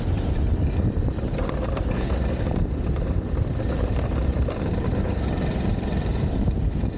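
Wind buffeting a camera's microphone: a loud, steady low rumble.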